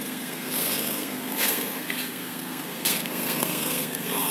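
Brief rustling and brushing sounds, about eight short scrapes, from a handheld phone being moved about, over a steady low hum.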